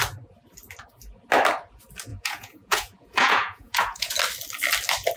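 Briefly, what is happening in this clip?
Snack containers handled and shaken.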